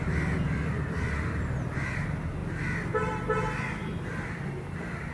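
Crows cawing again and again over a low traffic rumble, with two short car-horn toots about halfway through.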